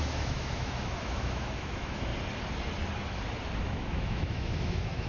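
Twin-engine piston propeller plane at take-off power, a steady low engine-and-propeller drone as it rolls away down the runway.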